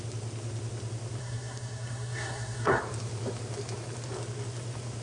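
Rice and egg sizzling quietly in a nonstick frying pan while a spatula stirs it, over a steady low hum. A single sharp knock comes about two and a half seconds in.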